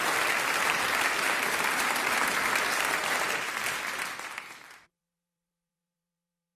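Crowd applauding, a dense steady clapping that fades over about a second and a half and stops abruptly about five seconds in.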